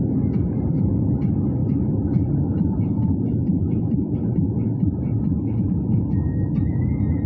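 Steady low rumble of a moving vehicle, heard from inside its cabin: engine and road noise.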